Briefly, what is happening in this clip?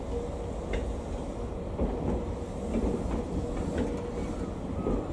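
Rail depot background sound: a steady low hum under scattered faint clicks and knocks.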